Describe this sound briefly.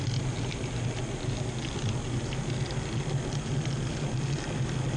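N-scale model freight train running past, its wheels clicking and rattling steadily over the rails and points.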